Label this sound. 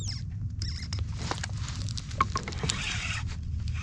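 water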